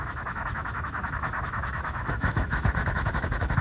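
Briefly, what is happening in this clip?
Wooden edge slicker rubbed rapidly back and forth along the edge of waxy dark-brown leather, burnishing it.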